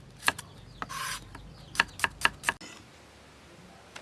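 Cleaver slicing shallots on a wooden chopping board: sharp knocks of the blade on the board, with a brief scrape about a second in. The chopping stops about two and a half seconds in, leaving only faint background.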